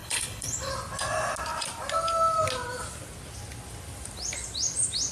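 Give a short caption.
A few sharp metallic clicks and taps from hands and a tool working on a chainsaw's recoil starter.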